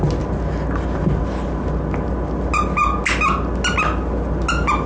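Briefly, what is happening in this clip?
A dog chewing a plush squeaky toy.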